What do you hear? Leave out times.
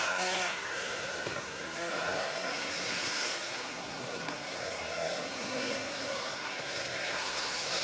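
Arctic Cat snowmobile engine running.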